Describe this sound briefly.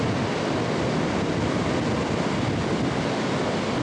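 Steady rush of ocean surf breaking on a beach, mixed with wind on the microphone.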